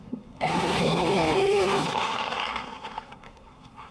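Cordless drill running at speed in one burst of about a second and a half, a steady whine that starts about half a second in and then dies away. A few faint clicks follow.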